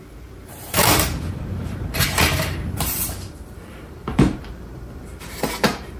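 Tabletop handling sounds as cut foam-board pieces and a toy RC truck chassis are moved and set down: a sharp knock about half a second in, a stretch of rustling and scraping, then three lighter knocks near the end.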